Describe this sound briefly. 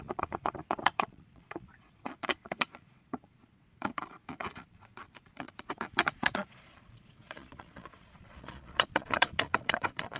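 A small knife cutting and sawing through a thin plastic bottle: the blade scrapes and crackles through the plastic, with the bottle crinkling as it is gripped. It comes in spells of quick scratchy strokes broken by short pauses.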